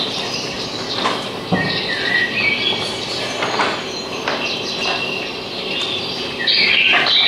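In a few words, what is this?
birds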